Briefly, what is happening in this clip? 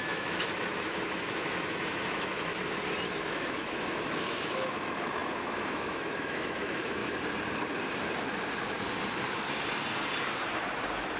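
A 1946 St. Louis Car Company PCC streetcar running steadily at street level.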